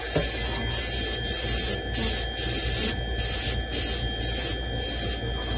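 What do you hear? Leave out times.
Airbrush spraying paint.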